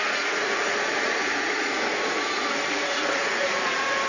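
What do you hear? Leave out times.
Chainsaw running at high revs and cutting wood, its pitch wavering as the chain bites.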